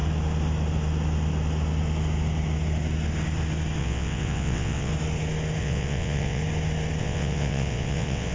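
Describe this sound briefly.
Cessna 172's piston engine and propeller droning steadily in flight, heard from inside the cabin, with a constant low hum over the rush of airflow.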